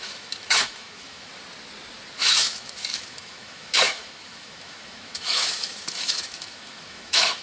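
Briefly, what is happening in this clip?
Steel trowel scraping and spreading wet cement mortar. About a dozen sharp, separate strokes come first.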